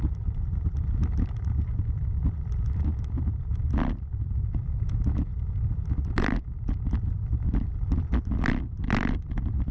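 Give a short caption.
Bicycle rolling over a cobblestone road: a steady low rumble from the cobbles.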